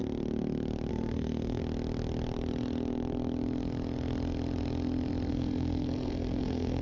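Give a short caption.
Predator single-cylinder kart engine running hard through laps on a dirt oval, heard from on board, with its note rising and falling through the turns.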